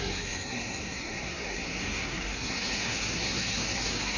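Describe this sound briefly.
Loud, steady rushing roar of floodwater: a dense, unbroken noise heaviest in the low end, with a faint low hum underneath.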